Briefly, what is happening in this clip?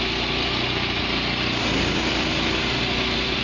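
Gas-engine pressure washer running steadily.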